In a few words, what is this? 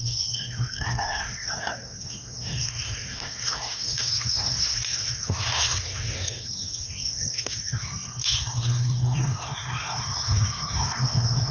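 rooster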